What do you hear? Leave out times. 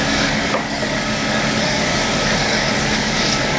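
ZMAX woodworking machine running steadily while its cutting head works through a timber on the feed carriage.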